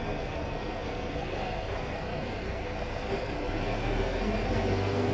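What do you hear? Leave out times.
Diesel engine of a crane lorry idling.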